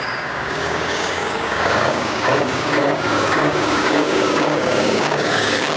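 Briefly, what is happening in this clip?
Heavy truck diesel engines revving hard through loud exhaust pipes.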